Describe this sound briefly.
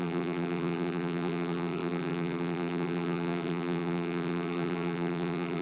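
Steady electric hum of aquarium equipment, a pump running at an even pitch.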